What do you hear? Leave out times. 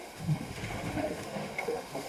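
Scuba regulator breathing heard underwater.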